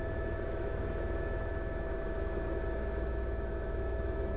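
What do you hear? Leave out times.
Helicopter engine and rotor running steadily in flight, heard close up from the aircraft itself: a loud, deep rotor rumble with a steady whine of several tones on top.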